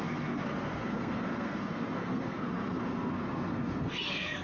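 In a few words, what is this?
cat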